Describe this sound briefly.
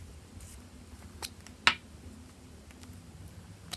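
A few sharp plastic clicks and pops.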